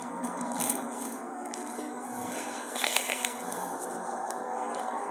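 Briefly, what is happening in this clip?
Dry leaves and wood mulch crunching and rustling as a toy lizard is pushed through them.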